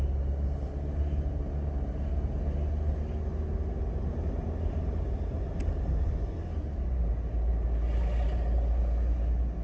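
A car driving slowly along a paved road: a steady low engine-and-road rumble, with a brief swell of hiss about seven and a half seconds in.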